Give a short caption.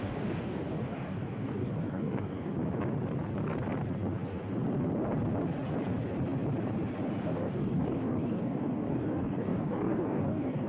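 Steady, loud driving noise of a moving vehicle on the road: engine, tyres and wind blended into one even rush.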